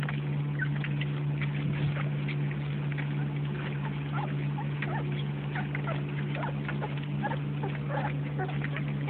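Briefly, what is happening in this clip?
Young puppies squeaking and whimpering in many short high calls while they eat dry kibble.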